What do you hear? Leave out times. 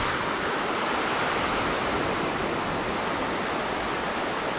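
Steady, loud rush of moving water.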